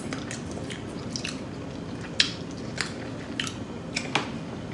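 Eating sounds at a seafood boil: chewing, with scattered sharp clicks and cracks from crab legs and shellfish being picked apart by hand. The clicks come irregularly, and the loudest is about two and a half seconds in.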